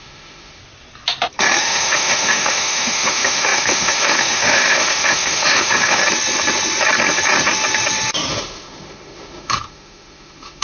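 Electric hand mixer beating melted butter and icing sugar in a glass bowl until creamy. A few clicks as it starts about a second in, then a steady motor whine for about seven seconds that stops, followed by a couple of sharp clicks near the end.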